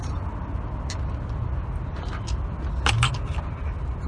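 Scattered light metallic clinks of hand tools, a 14 mm socket on a ratchet or extension being fitted to the starter motor's rear mounting nut, with a louder cluster of clinks about three seconds in. A steady low hum runs underneath.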